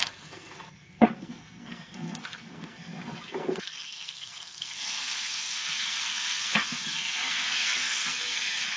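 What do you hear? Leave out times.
Hot oil sizzling in a large aluminium pot as bay leaves and whole spices fry, with a wooden spatula scraping and stirring against the pot.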